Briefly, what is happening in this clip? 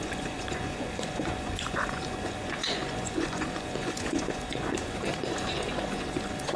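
Chewing and eating sounds of yam fufu with okra soup eaten by hand: soft chewing and mouth noises with scattered small clicks and wet squishes, over a faint steady hum.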